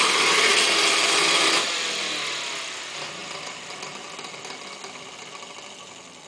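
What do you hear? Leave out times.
A 1920s Polar Cub electric desk fan starting up with a sudden, loud, steady mechanical whir.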